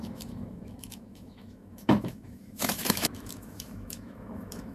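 Small handling sounds over a baking tray lined with baking paper: a dull knock about two seconds in, a short crinkling rustle a second later, and light scattered ticks as sesame seeds are sprinkled over the pastries.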